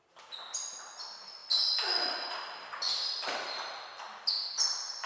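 Table tennis rally: the ball clicking sharply off bats and table, each hit with a short high ringing, in quick succession at roughly two or three hits a second, starting with the serve about half a second in.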